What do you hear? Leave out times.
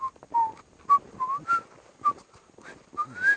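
A person whistling a tune in short notes that gradually climb in pitch, over the crunch of footsteps in snow.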